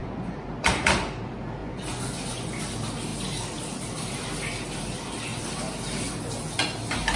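Kitchen tap running steadily into a sink, with a few clinks of a spatula against a glass bowl about a second in and again near the end.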